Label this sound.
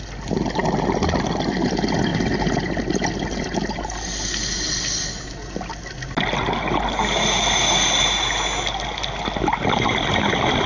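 underwater water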